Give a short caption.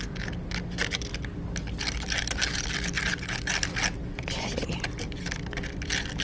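Stirring a gritty mixture of paint, iron filings and linseed oil in a petri dish: quick, irregular scraping and crunching as the tool works the mix against the dish, as she tries to get a good consistency.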